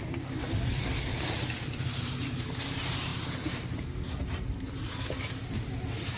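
An engine running steadily, with an even hiss over its low hum.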